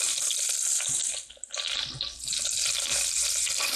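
Butter sizzling and crackling as it melts in a pot. The hiss drops away briefly about one and a half seconds in, then comes back louder near the end.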